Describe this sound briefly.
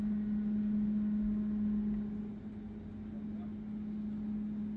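Cabin noise inside a Boeing 737-400 rolling along the runway after landing, its CFM56-3 engines running at low power.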